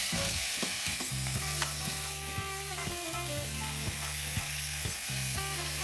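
Sliced onions sizzling in hot olive oil in a nonstick frying pan while being stirred, a steady frying hiss.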